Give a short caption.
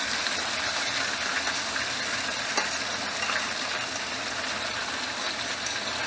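Slices of pork dropped into hot oil in a wok, sizzling loudly at once and settling into a steady hiss of frying that eases slightly. A few light clicks later on.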